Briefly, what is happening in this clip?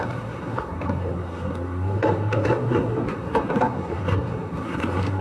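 An empty cardboard core being slid onto the metal shaft of a DTF printer's film take-up roller, with scattered light knocks and clicks of handling.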